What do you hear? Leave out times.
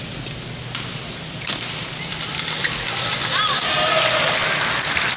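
Badminton rackets striking a shuttlecock in a rally.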